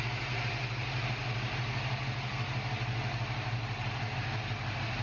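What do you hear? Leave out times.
1956 Chevrolet Corvette's 265 cubic-inch V8 idling steadily.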